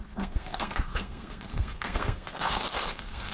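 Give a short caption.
Plastic shrink-wrap film being slit with a knife and peeled off a cardboard box: irregular crinkling and tearing crackles.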